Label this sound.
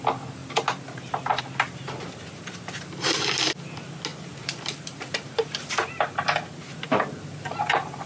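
handling noise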